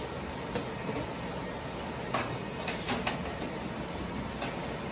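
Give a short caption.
Metal top cover of an HP rack server being unlatched and lifted off the chassis: a handful of sharp metallic clicks and clatters.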